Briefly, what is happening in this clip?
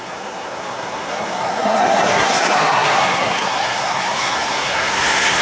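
Two road vehicles passing close by one after the other.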